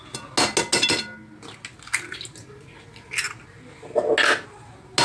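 Sharp taps and clicks against a glass mixing bowl, a quick cluster of three about half a second in and a pair near the end, with quieter clicks between: an egg being knocked and cracked open into a bowl of flour.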